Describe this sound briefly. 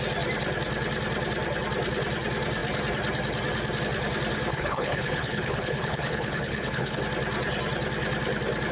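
Computerized embroidery machine stitching steadily, the needle running at a fast, even rhythm.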